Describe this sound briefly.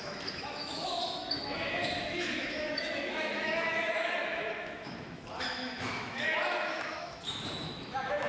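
Men talking close by in a large, echoing gym, over a basketball being dribbled and bounced on the hardwood court during a game.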